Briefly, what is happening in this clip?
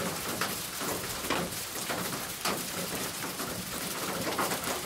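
Steady heavy rain on a corrugated tin roof, with irregular sharp drops and drips ticking through it, and a bird calling faintly in the background.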